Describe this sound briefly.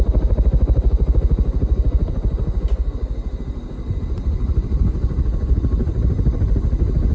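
A 1986 Casablanca Delta II ceiling fan running at speed: a low rumble with a rapid, even pulsing as the blades sweep past, from a fan whose bearings are worn and due for replacement.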